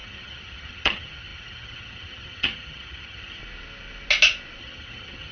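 Sharp mechanical clacks of model railway point motors being switched: one about a second in, another a second and a half later, then a quick double clack a little after four seconds. A low rumble starts to build near the end.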